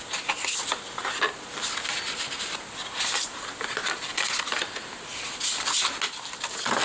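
Stiff Pantone colour postcards being flipped through and shuffled by hand: a string of faint, short paper rustles and light taps of card on card.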